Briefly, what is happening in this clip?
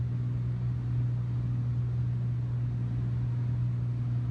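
Cabin drone of a Cessna 402C's twin turbocharged six-cylinder piston engines and propellers on final approach: a loud, steady low hum with a little rushing air noise above it, holding one pitch throughout.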